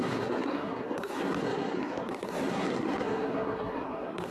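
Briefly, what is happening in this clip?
Aerial fireworks going off: about ten sharp bangs at irregular intervals, over a continuous din.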